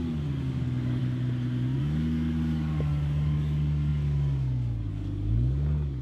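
Jeep Wrangler's engine pulling off-road, its note swelling up and easing back with the throttle in slow waves, then a quick rev and drop near the end.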